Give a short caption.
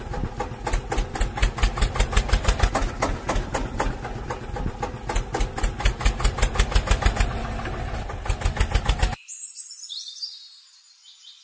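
Tractor engine sound chugging fast and steadily.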